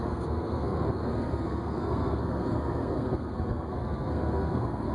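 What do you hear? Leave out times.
Steady road and engine noise heard inside the cabin of a moving car, a low, even rumble.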